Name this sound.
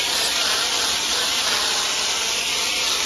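pressure washer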